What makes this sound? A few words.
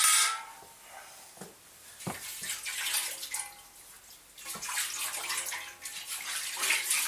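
water pouring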